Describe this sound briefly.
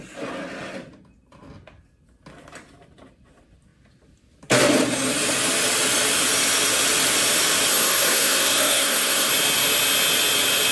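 A few light knocks.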